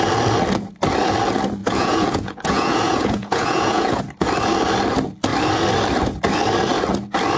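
Electric food chopper's motor and blades crushing ice cubes in a stainless steel bowl. It runs in short pulses of about a second each, with a brief break between them, and the pitch rises as each pulse spins up.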